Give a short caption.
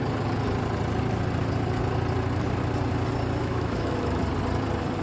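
Kubota M9540 tractor's diesel engine running steadily while the tractor pushes and levels dirt with its blade, heard from the driver's seat.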